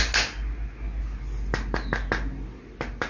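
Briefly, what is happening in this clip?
Penn Battle II spinning reel's mechanism clicking in quick ratchet-like runs as it is worked by hand, with the low rumble of handling.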